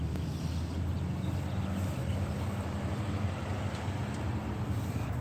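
Steady low rumble of road traffic, with a vehicle's engine hum standing out through the middle of it.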